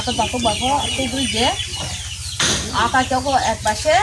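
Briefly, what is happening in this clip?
A woman talking quietly in conversation.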